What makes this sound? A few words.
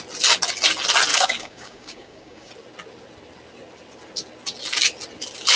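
card pack wrapper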